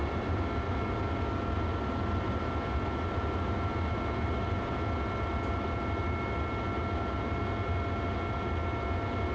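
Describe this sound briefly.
Helicopter in flight heard from aboard: a loud, steady engine and rotor drone with a constant high whine on top.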